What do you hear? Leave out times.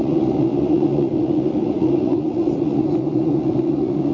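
Jet airliner cabin noise in flight: a steady rumble of engines and airflow with a constant low hum.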